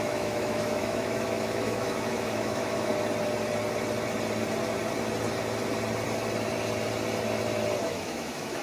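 Fishing boat's engine running with a steady hum of several held tones over a rushing noise; the hum drops away about seven and a half seconds in.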